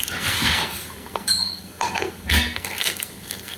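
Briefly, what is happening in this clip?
Plastic being handled: a red plastic funnel and a plastic water bottle clicking, and zip-top plastic bags crinkling, in scattered short rustles.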